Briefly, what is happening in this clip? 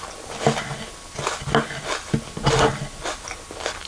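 Close-miked eating: crisp crunching bites and chewing of snacks from a strawberry shaved-ice bowl in milk, among them a rolled wafer stick and cereal puffs.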